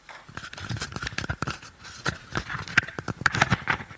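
Handling noise from a clip-on lapel microphone being fitted to a shirt: irregular knocks, taps and rustles, louder than the talk around them.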